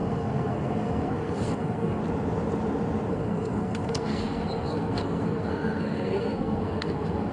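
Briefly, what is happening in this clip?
Steady road and engine noise of a car driving at highway speed, heard from inside the cabin, with a faint steady hum and a few light clicks.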